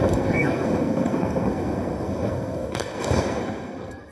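Aerial fireworks shells bursting: a steady rumble of booms and crackle, with one sharp, loud bang about three seconds in. The sound cuts off abruptly near the end.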